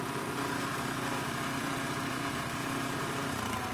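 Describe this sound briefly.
Small petrol engine driving a grass chopper runs steadily at high speed.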